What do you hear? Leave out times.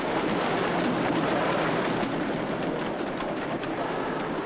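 Steady rushing noise of water and a working fishing boat.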